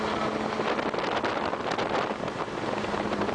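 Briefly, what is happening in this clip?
Car engine heard from inside the cabin while lapping a race track, holding a steady note that dips briefly a few times. Heavy wind and road noise run underneath it.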